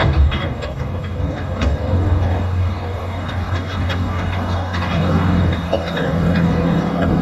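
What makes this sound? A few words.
wheel loader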